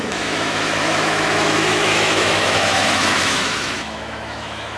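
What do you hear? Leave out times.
Diesel intercity coaches driving past at speed, engine hum and tyre noise rising and fading. Several short passes are spliced together, so the sound changes abruptly several times, with a sharp click at one cut.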